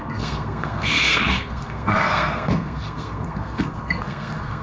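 Hands mixing raw sliced beef with soy sauce and steamed-rice powder in a glass dish. Two short hissy rushes of noise come about a second and two seconds in, the first the loudest, and a few light clicks of containers follow near the end.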